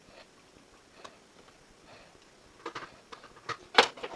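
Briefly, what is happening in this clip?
Plastic casing of an induction cooktop being closed up and handled on a table.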